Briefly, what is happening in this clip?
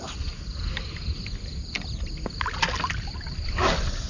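Outdoor insect chorus: steady high-pitched trilling at two pitches, with many short repeated chirping calls lower down and a few sharp clicks.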